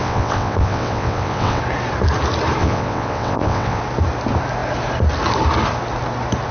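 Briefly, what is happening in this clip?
Batter being folded by hand with a wooden-handled spoon in a glass mixing bowl.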